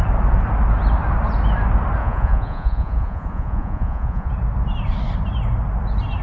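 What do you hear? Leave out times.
A steady low rumble runs throughout.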